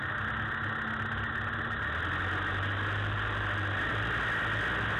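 Land Rover engine running steadily while driving off-road through mud, heard loud from inside the cab; the engine note changes about two seconds in.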